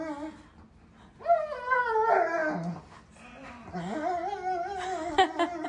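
A dog whining in long, wavering cries that bend up and down in pitch, in three stretches with short gaps between.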